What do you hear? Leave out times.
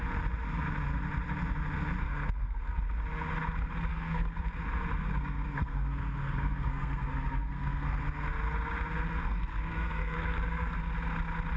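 Racing kart engine running hard, heard from on board the kart. Its revs drop and climb again several times as it slows for corners and accelerates out.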